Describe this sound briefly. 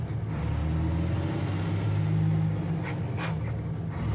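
An old farm truck's engine running steadily at low speed, heard from inside the cab as the truck moves slowly along.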